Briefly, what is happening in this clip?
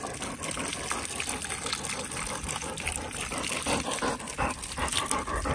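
Garden hose spray nozzle running water onto a German Shorthaired Pointer's coat, a steady hiss with small splashes, while the dog pants.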